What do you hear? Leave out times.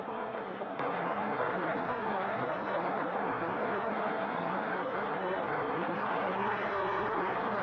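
Outdoor waterfront ambience, a steady noisy hiss with indistinct background voices. It changes abruptly several times.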